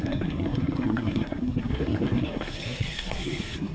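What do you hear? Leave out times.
Scuba diver breathing through a regulator, heard underwater.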